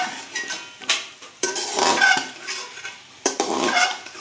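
Slotted metal spatula scraping and knocking against a metal cooking pot while vegetables are stir-fried. There are a few sudden loud strokes, each leaving the pot ringing briefly.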